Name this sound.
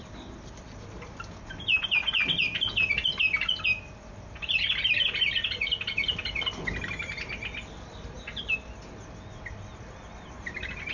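bulbul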